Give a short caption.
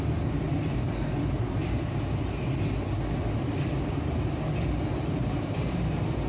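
Steady rush of the climate-control blower fan inside the cabin of a 2016 Holden Commodore, with the 3.0-litre V6 engine idling underneath.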